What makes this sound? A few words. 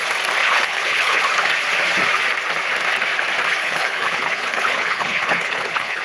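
frying food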